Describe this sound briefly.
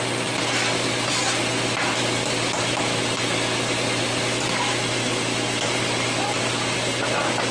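A metal spoon stirring thick red lentil soup in a stainless steel pot, with scattered clicks and scrapes of the spoon against the pot's side. Underneath runs a steady low hum from a washing machine running.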